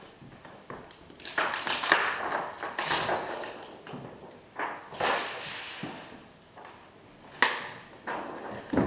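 Irregular rustling and handling noise, with a few sharp knocks and clicks spread through it.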